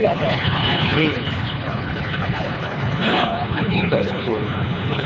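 Street traffic: motorcycles running slowly past on a broken road, with people's voices in the background.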